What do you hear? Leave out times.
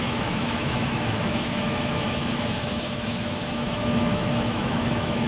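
Anderson PTP-3013 CNC machining center running: a steady mechanical hiss with a low hum.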